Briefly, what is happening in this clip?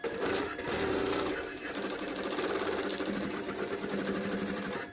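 Brother Nexio S7300A single-needle lockstitch industrial sewing machine stitching through fabric.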